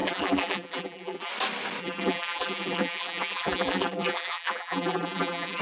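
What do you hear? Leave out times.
Irregular knocks, clacks and taps of wooden rails and slats being handled and fitted together on a wooden workbench, some in quick clusters.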